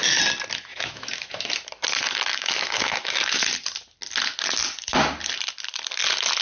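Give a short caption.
Thin plastic zip-lock bags crinkling and rustling as they are handled, opened and squeezed empty, with scattered sharp clicks and gaps between handlings.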